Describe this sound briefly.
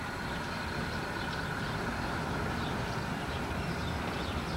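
Car driving slowly along a street, a steady low engine and road rumble heard from the moving car, growing slightly louder.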